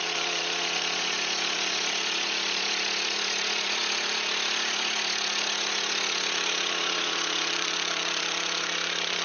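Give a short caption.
Wheel Horse garden tractor engine running hard and steady under load as it drags a weight-transfer pulling sled, holding a nearly even pitch.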